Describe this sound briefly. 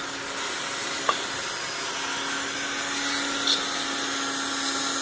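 Dremel rotary tool on a flex-shaft attachment spinning up and running with a steady whine.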